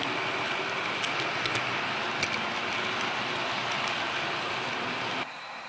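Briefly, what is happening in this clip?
Model passenger train rolling along its track, heard from on board: a steady rushing rattle of wheels on rails with scattered sharp clicks.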